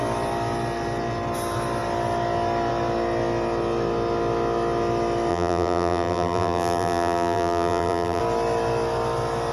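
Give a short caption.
Small 21-gallon air compressor running steadily: a continuous mechanical drone of several steady tones over a hiss.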